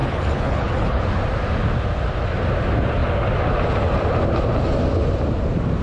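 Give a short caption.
Road and tyre noise of a car driving through city traffic, with low wind rumble on the microphone.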